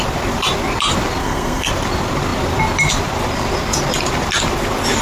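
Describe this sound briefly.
Eating at a table: quiet chewing and hand-mixing of rice, with scattered light clicks and clinks. Some of them come from a spoon in a glass serving bowl.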